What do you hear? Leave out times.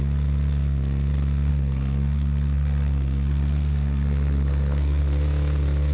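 AGM 30cc two-stroke petrol engine of a large radio-control model plane running on the ground, close to the microphone.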